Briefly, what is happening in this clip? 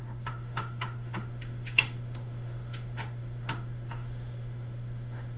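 Scattered small clicks and taps of metal hardware being handled and fitted to the aluminium extrusion frame of a Voron 2.4 3D printer.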